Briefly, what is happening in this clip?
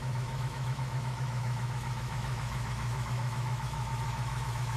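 Mopar 440 big-block V8 running steadily, its newly fitted camshaft having just been run in.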